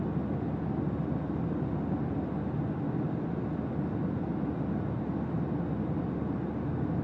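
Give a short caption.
Steady aircraft engine drone: an even, unchanging rumble with no breaks or shifts in pitch.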